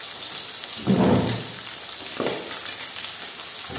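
Salmon trout fillets and garlic sizzling steadily in olive oil in two frying pans, with three short louder spells.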